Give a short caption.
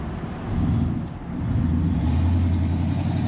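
Car engine running nearby with a deep, steady note.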